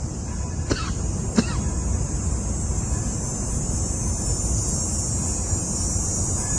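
A steady high-pitched insect chorus hissing over low wind rumble on the microphone, growing slightly stronger in the second half. A person makes two brief cough-like throat sounds about one and one and a half seconds in.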